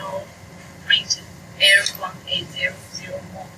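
A person speaking softly in short phrases, close to a whisper, over faint room hum.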